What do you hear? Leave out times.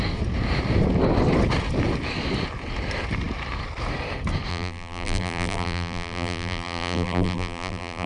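Wind buffeting the camera microphone on a downhill mountain bike riding fast down a dirt and loose-gravel trail, with tyres crunching over rock and many short rattling clicks from the bike.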